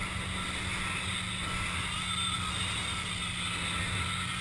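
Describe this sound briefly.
Steady rush of wind over a helmet-mounted microphone, mixed with water hissing and spraying under a board towed at speed behind a motorboat.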